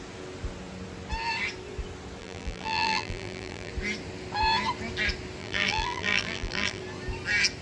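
A large bird honking: about nine short, harsh calls, coming more often in the second half.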